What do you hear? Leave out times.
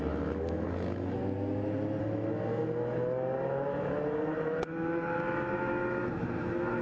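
Kawasaki Z1000's inline-four through a 4-into-1 exhaust, accelerating under load with its pitch climbing steadily.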